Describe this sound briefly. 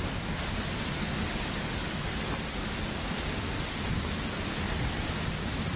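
Falling Springs Falls, a tall free-falling waterfall, pouring onto the rocks below: a loud, steady rush of falling water and spray, heard from close below and behind the falls.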